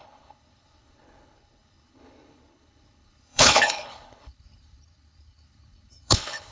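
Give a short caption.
BinTac (AEA) S45 Mini .45-calibre semi-auto big-bore air rifle firing.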